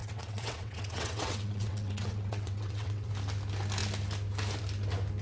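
Plastic packaging bag of a new oxygen sensor crinkling and rustling as it is handled and opened.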